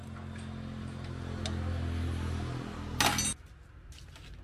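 Workshop air compressor running with a steady low hum, then a short loud blast of air about three seconds in, after which the hum stops.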